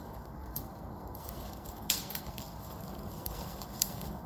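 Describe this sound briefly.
A small fire of thin dry sticks burning with tall flames, crackling, with scattered sharp pops.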